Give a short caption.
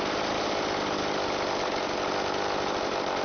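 The Homelite XL 26.2cc two-stroke chainsaw power head on a vintage Cobra chainsaw winch, running steadily after starting.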